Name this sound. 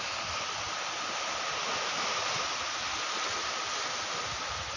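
ocean waves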